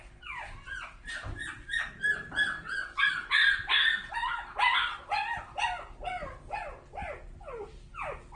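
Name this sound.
puppy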